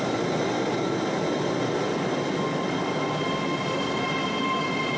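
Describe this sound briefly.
InterCity 125 (HST) with diesel power cars approaching on the main line.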